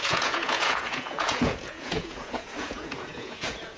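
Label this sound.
puppy paws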